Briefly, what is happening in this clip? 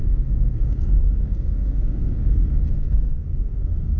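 A steady low rumble of road and engine noise inside a moving car's cabin as it drives along a paved street.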